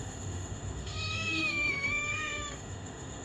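A young kitten meowing once: one drawn-out, high meow lasting about a second and a half, starting about a second in.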